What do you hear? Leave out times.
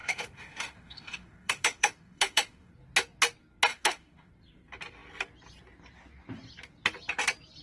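Sharp metallic clinks and taps of a hammer and steel lever on steel wire rod as the ends of a rebar stirrup are bent over on a homemade angle-iron bender.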